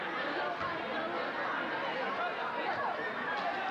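Basketball crowd in a gymnasium chattering: a steady babble of many overlapping voices.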